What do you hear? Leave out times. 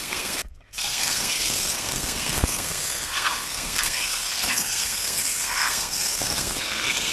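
Garden hose pistol-grip spray nozzle jetting water into a side-by-side's frame channels to flush out mud: a loud, steady hiss of spray hitting the frame.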